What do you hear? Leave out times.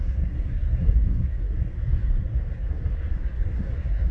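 Wind buffeting the microphone of a moving rider on an electric unicycle, a steady rumble that rises and falls.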